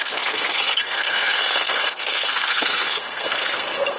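A ball of crumpled aluminium foil is scrubbed back and forth along a chrome bicycle mudguard, making a scratchy rubbing as it polishes rust spots off the chrome. The rubbing stops about three seconds in.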